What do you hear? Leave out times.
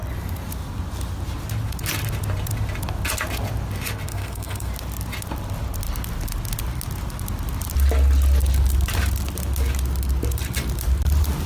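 Dry twig kindling catching fire and crackling, with many sharp snaps scattered irregularly.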